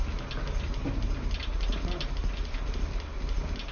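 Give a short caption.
1955 Land Rover Series 1 107's four-cylinder petrol engine running smoothly on a new Weber carburettor.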